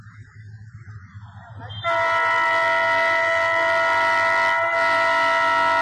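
Diesel locomotive horn blasting loud and continuous, several tones sounding together, cutting in suddenly about two seconds in after a low rumble from the approaching train; the horn breaks briefly once about four and a half seconds in.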